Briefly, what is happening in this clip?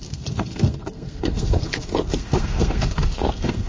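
A small jack crevalle grunting on the kayak deck after being landed, a rapid, uneven run of short croaking pulses.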